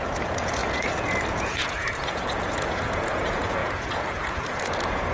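Outdoor ambience: steady low background noise with a few faint, short bird calls about a half and one and a half seconds in, and scattered light clicks.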